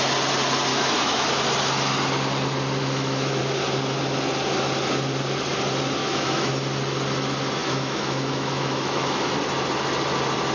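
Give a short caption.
Light helicopter's engine and rotors running steadily in flight, heard inside the cabin as a loud, even drone with a strong low hum.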